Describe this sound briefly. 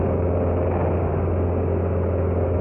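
Steady drone of a light single-engine plane's piston engine and propeller heard from inside the cabin in flight: a deep hum under a hiss.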